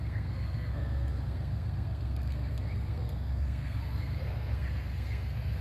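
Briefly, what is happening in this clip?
Monster truck's engine running with a steady low rumble, with voices of onlookers in the background.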